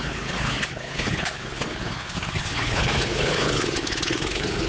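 Walk-behind tractor's small engine running, rising in pitch about three seconds in, with a few sharp knocks and clatter.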